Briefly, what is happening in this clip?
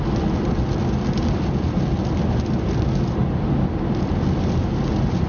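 Steady road noise inside a moving car on wet, rain-slick roads: tyre hiss and engine hum.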